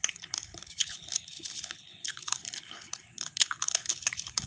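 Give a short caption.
Close-up crunching and chewing of raw, uncooked rice grains: dense, crackly crunches packed close together.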